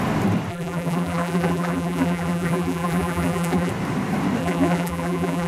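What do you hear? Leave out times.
Electric commuter train heard from inside the passenger car while running between stations: a steady rumble of wheels on rail.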